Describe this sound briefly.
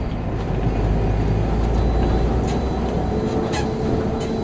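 Cabin of a SOR C 9.5 diesel bus under way: engine drone and road rumble with interior rattles.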